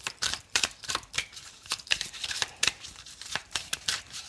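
A deck of oracle cards being shuffled by hand: a quick, uneven run of card flicks and slaps, several a second.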